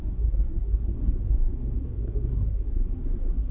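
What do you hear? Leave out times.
Car driving, heard from inside the cabin: a steady low road rumble under an engine hum whose pitch shifts up and down several times as the car speeds up.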